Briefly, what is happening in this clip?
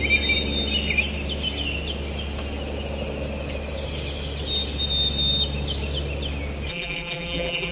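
Spring songbird chorus: several birds singing overlapping songs of high trills and quick runs of notes, over a steady low background rumble.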